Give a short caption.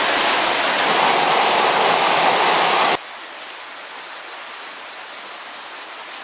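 Shallow rocky stream rushing and splashing close by, a steady hiss of water.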